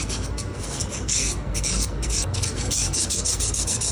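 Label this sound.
nail file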